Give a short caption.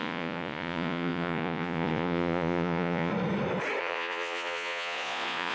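Jet roar of U.S. Air Force Thunderbirds F-16 Fighting Falcons flying past with smoke on, loud and sweeping.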